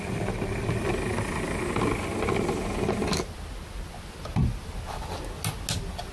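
OO gauge model locomotive running slowly along the track, its motor whirring faintly with wheels rumbling on the rails, then stopping. A sharp knock follows, then two quick clicks.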